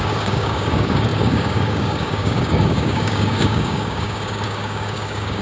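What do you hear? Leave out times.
Diesel tractor engine running steadily under load while driving a mounted reaper cutting standing wheat, a continuous low hum with mechanical noise over it.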